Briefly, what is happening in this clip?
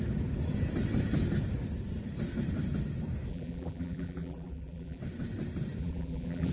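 Empty freight hopper wagons rolling past close by: a steady rumble with wheels clacking over the rail joints.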